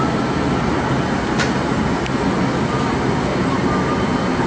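Steady roar of a gas-fired glory hole burner and its combustion-air blower in a glassblowing studio, while a piece on a blowpipe is reheated in the glory hole.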